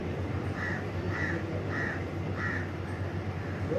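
A bird calling outdoors among trees: four short, evenly spaced calls, starting about a second in and coming a little more than half a second apart, over a steady low background hum.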